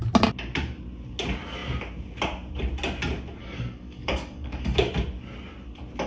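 A few quick clicks and knocks at the start, then a string of soft, evenly sharp ticks at roughly one to two a second.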